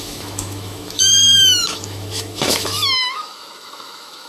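A young kitten gives a high-pitched meow that rises and falls, about one and a half seconds in, then a shorter falling meow about a second later, over a low steady hum.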